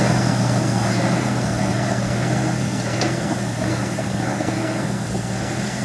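Toyota LandCruiser 80 Series 4.2-litre turbo-diesel engine running at low speed as the truck crawls away, its steady drone slowly fading. A single short knock near the end.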